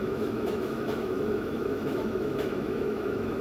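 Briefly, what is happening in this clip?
A commercial wok station running steadily: the gas wok burner and the overhead extractor hood fan.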